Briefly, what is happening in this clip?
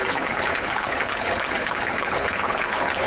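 Ringside audience applauding steadily, many hands clapping together.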